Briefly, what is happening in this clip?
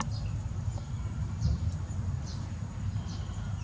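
Weaver birds chirping.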